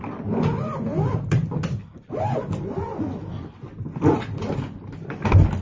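The zipper of a hard-shell trolley suitcase is drawn shut around the lid in a couple of long pulls, with a few small clicks. Near the end comes one heavy thump as the case is set down upright.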